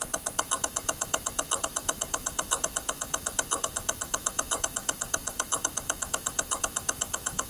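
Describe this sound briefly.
Grand Seiko T0 Constant-force Tourbillon hand-wound movement ticking.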